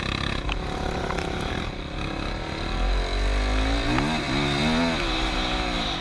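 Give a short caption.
ATV engine running under varying throttle on a trail ride.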